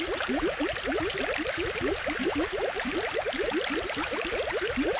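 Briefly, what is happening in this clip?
Aquarium water bubbling and gurgling steadily over a constant hiss.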